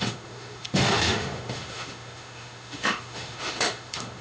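Metal clanks and knocks from a welded steel mill housing and its bolted end plate being handled and set about on a workbench. The heaviest clatter comes about a second in, followed by a few lighter single knocks near the end.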